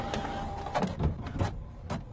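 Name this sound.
printer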